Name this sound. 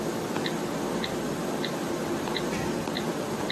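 keyboard click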